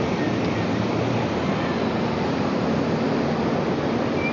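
Steady rushing of wind and churned water, heard from the deck of a large ship under way.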